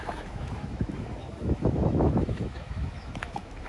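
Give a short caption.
A small dog wading in shallow seawater, the water sloshing and splashing around its legs in uneven bursts, with wind buffeting the microphone.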